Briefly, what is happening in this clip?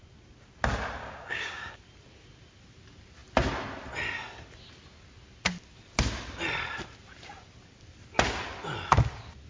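Hatchet chopping down into the top of a standing log on a chopping block, splitting firewood.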